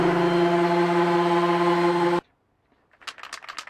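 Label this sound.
orbital sander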